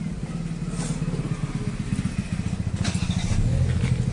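A vehicle engine idling steadily, with a few light clicks over it.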